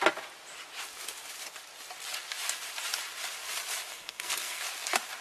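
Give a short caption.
Plastic bubble wrap rustling and crinkling as a wrapped pan is handled and set into a cardboard box.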